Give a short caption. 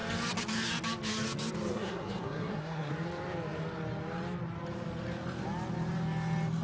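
Several small race cars of up to 1500 cc running hard on a dirt track, their engines revving up and down as they power around the course.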